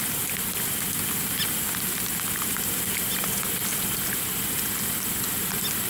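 Steady outdoor background hiss with many faint, scattered ticks and clicks.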